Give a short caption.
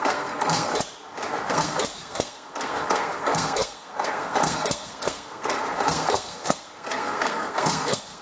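1914 Economy Model D single-cylinder hit-and-miss gasoline engine running on its first start-up, giving a steady, even run of sharp firing knocks and mechanical clatter.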